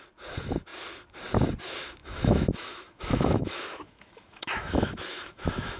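A cyclist's heavy panting close to the microphone, strong breaths about once a second with lighter ones between, out of breath from a steep climb. A single sharp click about four and a half seconds in.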